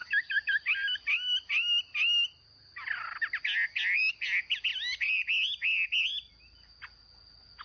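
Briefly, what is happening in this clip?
Chinese hwamei (Garrulax canorus) singing: loud, rapid phrases of quick slurred whistled notes, each phrase repeating one note shape many times before switching to another, broken by short pauses.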